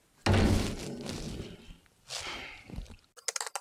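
A single heavy thunk about half a second in that dies away over a second or so, followed by a fainter rustle and then a run of light, quick clicks near the end.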